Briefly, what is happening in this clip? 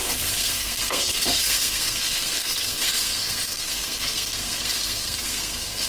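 Browned chicken pieces sizzling in a hot frying pan as they are scraped out into a salad bowl with a wooden spatula. A steady sizzle that slowly fades.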